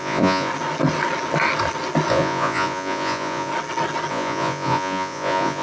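Footsteps on a wooden gym floor: a few sharp steps at a walking pace that fade out after about three seconds, over a faint steady hum.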